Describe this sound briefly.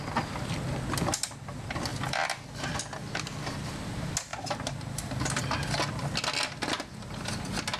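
Irregular plastic clicks and knocks from the inner parts of an Epson L3210 printer as a stuck white plastic shaft is worked by hand back into its mounting holes.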